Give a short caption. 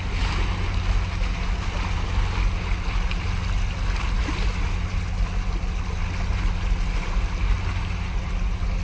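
Small sea waves washing and splashing against concrete breakwater blocks, with a steady deep rumble underneath.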